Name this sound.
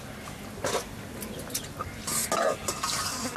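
spoons on plates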